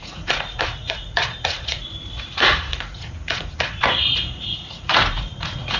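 A tarot deck being shuffled by hand, with irregular soft slaps and clicks of cards against each other. One slap about two and a half seconds in is louder than the rest.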